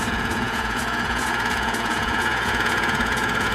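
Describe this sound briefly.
Kubota RT140 walking tractor's single-cylinder diesel engine running steadily with a regular clatter as the tractor sits stuck in mud.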